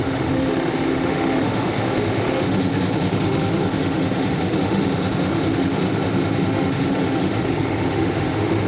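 Steady machinery hum and hiss with a few constant low tones, more high hiss coming in about one and a half seconds in.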